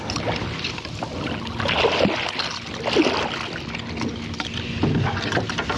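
A hooked catfish splashing and thrashing at the water's surface beside the boat as it is worked toward a landing net, with irregular splashes and knocks.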